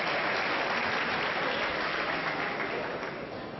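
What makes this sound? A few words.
crowd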